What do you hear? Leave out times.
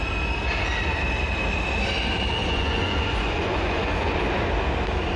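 New York City subway trains at an underground station.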